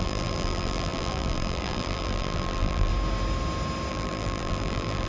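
Floatplane engine and propeller running steadily, heard from inside the cabin as the plane moves on the water on its floats: a constant low drone with a thin steady high tone over it.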